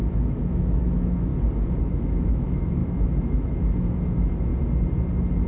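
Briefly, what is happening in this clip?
Steady low rumble of a car ferry's engines and machinery heard from inside a passenger cabin, with a faint thin whine above it.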